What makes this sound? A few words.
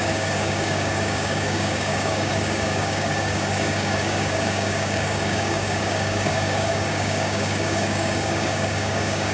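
washing machine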